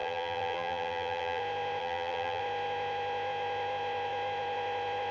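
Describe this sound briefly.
A steady, unchanging hum made of several held tones sounding together, one middle tone the loudest.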